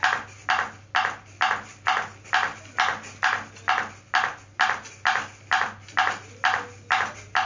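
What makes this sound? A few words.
ping pong ball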